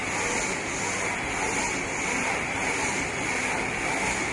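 High-speed paper straw making machine running: a steady mechanical whir and hiss with a faint regular pulse about three times a second.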